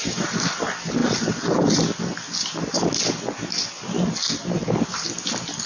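Close, irregular sounds from a macaque mother and her nursing baby, uneven and stop-start, with short hissy rustles mixed in.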